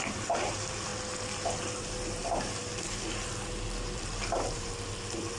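Silicone spatula stirring chunks of bottle gourd and potato into masala in a nonstick wok, a few soft separate scrapes over a faint frying sizzle.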